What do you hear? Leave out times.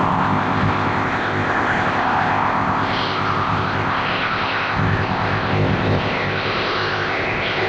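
EgyptAir Airbus A320neo's jet engines running at low taxi power as the airliner rolls slowly: a steady, even engine noise with no spool-up.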